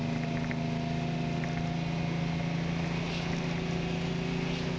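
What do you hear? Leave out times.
New Flyer D40HF diesel bus engine running under way, heard from inside the bus.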